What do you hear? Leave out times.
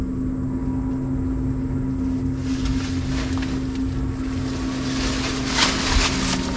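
Steady low drone of a motorboat engine running at a constant pitch, with scattered brief rustles and scuffs.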